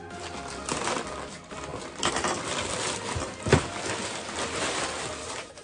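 Plastic poly mailer being torn open and rustled, crinkling as a bubble-wrapped pair of shoes is pulled out of it, with a few sharp knocks, the loudest a little past the middle.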